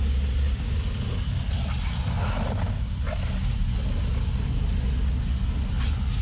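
Power washer running steadily: a constant low motor drone under the hiss of the water spray.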